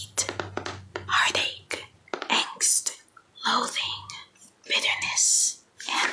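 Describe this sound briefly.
Light whispering close to the microphone, in short breathy phrases with sharp hissing sounds and small clicks between them.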